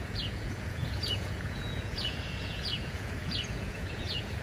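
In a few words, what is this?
bird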